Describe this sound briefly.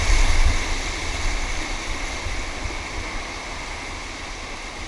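Rushing whitewater of a river rapid around an inflatable kayak, picked up by a camera on the boat, with a heavy low rumble on the microphone.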